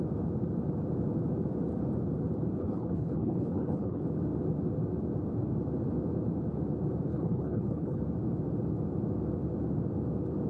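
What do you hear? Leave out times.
Airbus A321-211 passenger cabin noise: a steady, loud drone of engines and airflow heard from inside the cabin, deep and dull with little treble, unchanging throughout.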